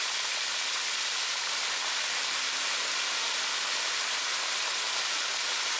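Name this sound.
fountain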